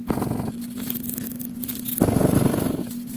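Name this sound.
scratch-off ticket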